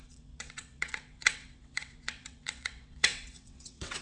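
Small precision screwdriver working at a tiny screw in a plastic model display base, making a run of light, irregular clicks as the tip turns and slips in the screw head.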